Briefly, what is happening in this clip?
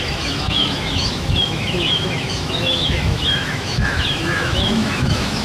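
Many small birds chirping in the background, short high calls overlapping throughout.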